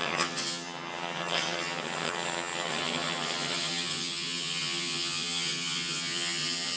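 A few sharp metal clicks as copper pipe is set in a bench vise, then an angle grinder with a cutoff disc running and starting to cut the copper pipe, a steady high-pitched grinding from about two seconds in.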